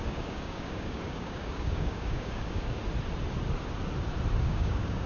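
Wind buffeting the microphone: a steady rushing noise with gusty low rumbling that swells around the middle.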